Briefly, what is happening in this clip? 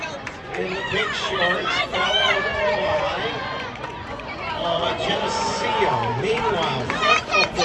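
Grandstand crowd of spectators at a track race: many overlapping voices talking and calling out at once, with the noise rising in places.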